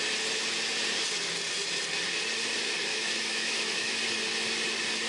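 Powerful countertop blender running loudly at a steady speed, its motor whirring as it purées bananas, cacao, oats and water into a thick smoothie.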